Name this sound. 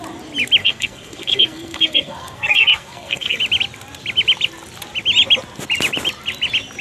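duckling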